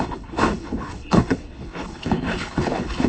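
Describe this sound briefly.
Handling knocks as a cut plywood sink frame and a silicone lunch tray are test-fitted together: a string of sharp thunks.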